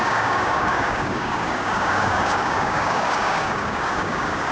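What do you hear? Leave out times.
Jet airliner engines running with a steady, loud rushing noise.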